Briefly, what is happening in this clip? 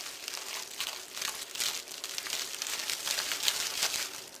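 Tuna salad with mayonnaise being mixed by hand in a glass bowl: a continuous run of quick, wet, scratchy mixing noises.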